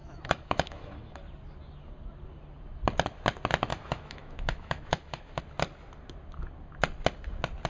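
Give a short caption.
Paintball markers firing across the field.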